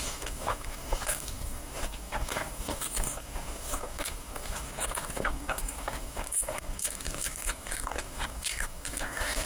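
Eating sounds: crisp, crunchy food being bitten and chewed, a dense run of irregular crunches and crackles.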